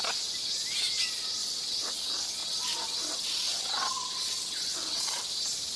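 Steady high drone of insects with scattered short chirps and whistles, two clearer whistles about two and a half and three and a half seconds in.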